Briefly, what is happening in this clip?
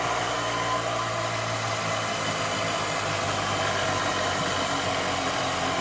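Mercury outboard engine with its cowling off, running steadily while its Keihin carburettor is adjusted.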